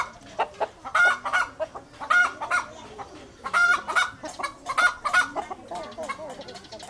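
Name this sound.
chicken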